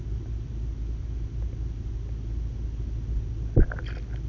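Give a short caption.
Garden pond water heard through a camera that dips under the surface and comes back out. Above water there is a steady trickling hiss over a low rumble.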